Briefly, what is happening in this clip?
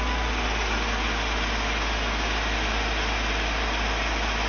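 An engine idling steadily, with a faint high steady tone that comes and goes several times.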